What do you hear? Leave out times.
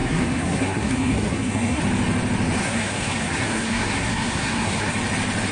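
Passenger train running along the track: a loud, steady rumble and rush of running noise with no let-up.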